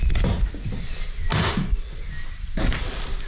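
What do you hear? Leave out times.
Footsteps and knocks on a wooden floor strewn with debris.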